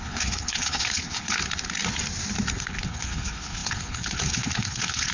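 Footsteps crunching in snow, about two a second, over a steady low rumble.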